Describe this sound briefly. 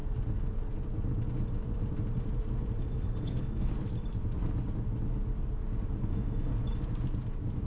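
Cabin noise of an MMI Urby LE CNG city bus, with its Iveco F1C 3.0-litre four-cylinder CNG engine running.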